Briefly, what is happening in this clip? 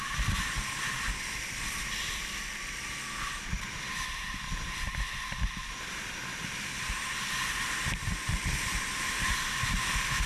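Wind buffeting the microphone of a head-mounted action camera at skiing speed, with skis scraping and chattering over hard-packed, chopped-up piste snow.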